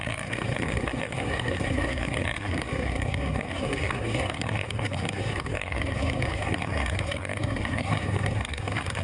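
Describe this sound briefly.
Engine of a small off-road vehicle running steadily while riding a dirt road, its note shifting slightly a couple of times, over continuous road and wind noise.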